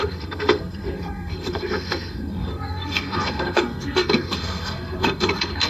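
Light, irregular clicks and knocks of a hand handling a wooden nest box inside a wire birdcage, with a cluster of sharper clicks near the end.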